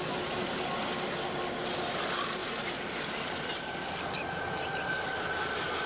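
Diesel freight locomotives, including Escanaba & Lake Superior 1220, passing close by at speed with a loud, steady rumble of engines and wheels. About halfway a high, steady squeal sets in, with scattered wheel clicks as the locomotives give way to the first flatcars.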